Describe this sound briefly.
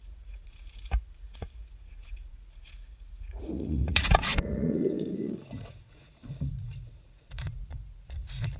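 Footsteps crunching over dry pine needles, twigs and brush while hiking, over a low rumble.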